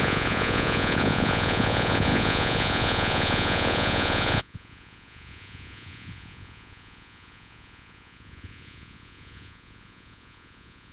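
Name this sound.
car engine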